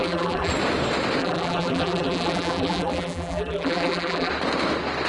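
Rapid automatic fire from an AK-type assault rifle, echoing between the buildings, in two long stretches with a brief break about three and a half seconds in.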